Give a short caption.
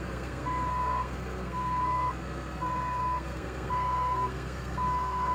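Crawler bulldozer's diesel engine running steadily.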